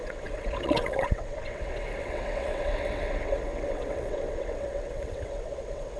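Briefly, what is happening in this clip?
Underwater ambience picked up by a submerged camera: muffled water movement under a steady hum.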